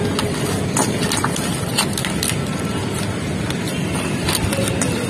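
Hands mashing and mixing boiled potato with spices, chickpeas and bhujia in a steel bowl: faint squishing with scattered small sharp clicks.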